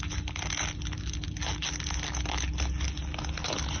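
Irregular crinkling and rustling of packaging being handled by hands in disposable gloves as a bag of small cosmetics and candy is packed.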